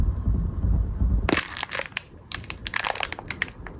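Clear plastic bag crinkling and crackling as it is handled, a run of sharp irregular crackles starting about one and a half seconds in, after a low rumble.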